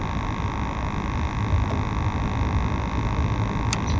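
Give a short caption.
Steady low rumble and faint hum.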